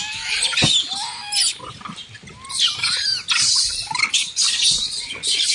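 A big troop of rhesus macaques squealing and chattering while they jostle and squabble over maize cobs, many short high-pitched calls overlapping, with a brief lull about one and a half seconds in.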